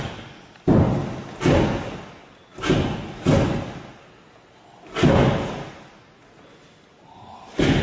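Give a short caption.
Seven sharp thuds from a karateka's kata techniques, barefoot on a wooden floor, each ringing out in a reverberant hall.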